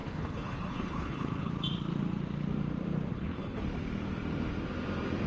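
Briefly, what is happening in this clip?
Kymco Like 125 scooter's single-cylinder four-stroke engine running while riding, mixed with steady road and traffic noise.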